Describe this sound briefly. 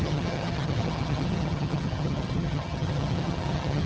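Wind rushing against the microphone at the open door of a fast-running express train, over the steady rumble of its LHB coaches running on the rails at speed.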